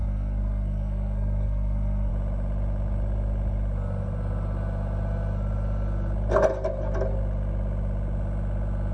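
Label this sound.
excavator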